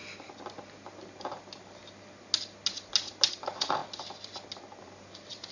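Maltese dog playing with horse chestnuts on a laminate floor: light taps and scuffs, then a quick run of sharp clicks about two to four seconds in.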